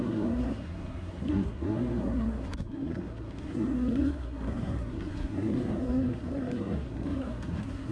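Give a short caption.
Two-stroke Husqvarna enduro dirt bike engine revving up and down over and over as the throttle is worked.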